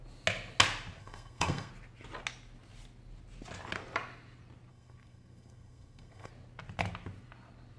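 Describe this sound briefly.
Handling noises on a wooden desk: a few sharp knocks and rubbing sounds as iPhone 6 parts are set down and a black rubber work mat is moved.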